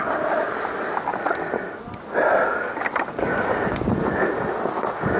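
Rustling and handling noise as a rifle is set down on dry straw, with about five sharp clicks and knocks spread through it.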